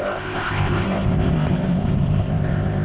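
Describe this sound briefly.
Snowmobile engine running under throttle, its pitch rising and falling as the rider speeds up and eases off.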